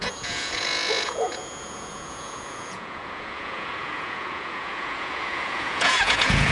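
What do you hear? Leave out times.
A 2007 Kawasaki Z750's ignition switched on with a click.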